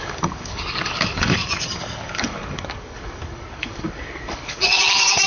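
A goat bleating once, loudly and with a quaver, about four and a half seconds in. Before it come a few sharp clicks and knocks of a door latch as a door is opened.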